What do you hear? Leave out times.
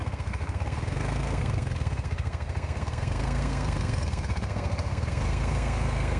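Neva MB-2 walk-behind tractor's engine running steadily under load, driving a front-mounted snow-thrower attachment through snow.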